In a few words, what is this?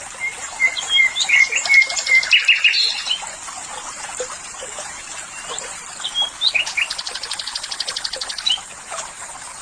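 bird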